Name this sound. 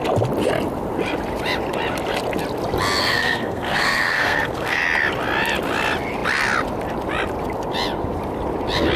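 waterfowl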